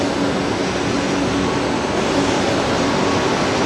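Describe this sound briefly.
Steady hum and hiss of hydraulic machinery running during a hydraulic mold clamp's unclamping operation.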